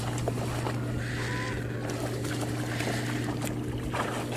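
Steady low hum of a bass boat's electric trolling motor, with a few light knocks on the boat.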